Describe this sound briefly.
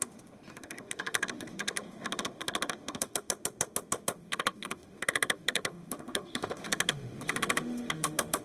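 A small hammer tapping thin wooden wedges down into the kerf of an axe handle seated in the axe eye.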